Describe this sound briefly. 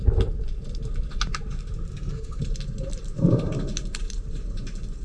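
Water noise heard underwater.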